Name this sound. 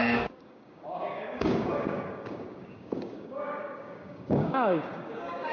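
buzzer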